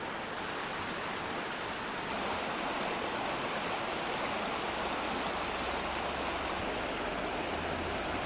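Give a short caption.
A mountain river rushing over rocks, a steady watery hiss. It grows louder.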